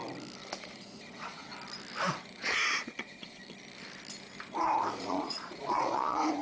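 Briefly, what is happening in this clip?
Rhodesian ridgeback puppy making short, scattered play noises as it wrestles with a person's foot.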